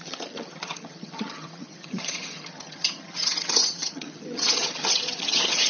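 Plastic packaging and bubble wrap crinkling in irregular bursts as cables are handled and pulled out, louder in the second half.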